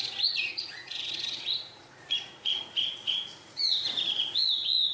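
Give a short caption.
Caged wambi songbird singing non-stop, a rapid run of varied whistled notes, trills and downward-slurred phrases with only brief pauses.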